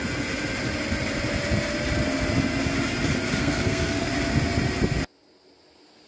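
Homemade e-bike's 500-watt brushed DC motor, overvolted from 24 V to 36 V, whining at full throttle through its chain drive, the whine rising steadily in pitch as the bike picks up speed under heavy wind rush on the microphone. It cuts off suddenly about five seconds in, leaving a faint sound that slowly grows louder.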